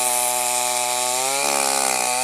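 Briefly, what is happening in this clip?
Vintage Dolmar CC two-stroke chainsaw running at full throttle while ripping lengthwise through a large log.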